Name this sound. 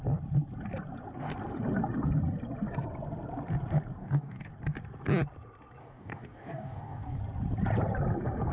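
scuba bubbles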